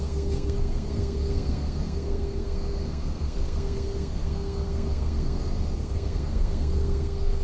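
City bus interior at speed: a steady low engine drone and road rumble, with a steady humming tone that fades in and out.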